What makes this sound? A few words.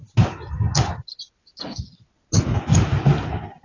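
sneeze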